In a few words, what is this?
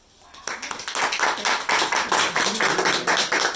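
applause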